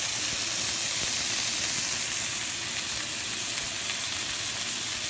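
Two sirloin steaks sizzling in hot fat in a cast-iron skillet as they sear on their second side: a steady hiss.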